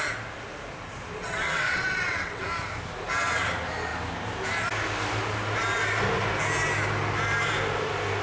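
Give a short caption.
A rook colony calling: many harsh caws overlapping, from several birds at once.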